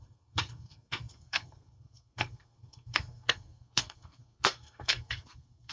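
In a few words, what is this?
keyboard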